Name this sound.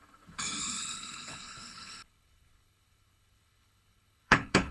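milk jug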